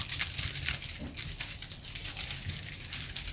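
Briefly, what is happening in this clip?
Rustling and scuffling of kittens playing on a quilted fabric blanket with a feather wand toy, in uneven bursts with light clicks.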